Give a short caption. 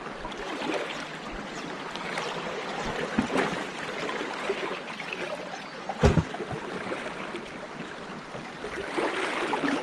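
Small sea waves lapping and gurgling against shoreline rocks, with scattered light clicks and knocks throughout.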